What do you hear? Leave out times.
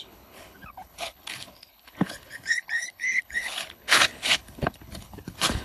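Puppies scrambling and being lifted by hand on a concrete garden step: irregular scuffling, scraping and handling knocks.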